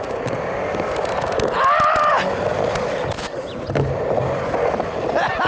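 Skateboard wheels rolling steadily on a Skatelite-sheeted ramp, with a short voice call about one and a half seconds in and another near the end.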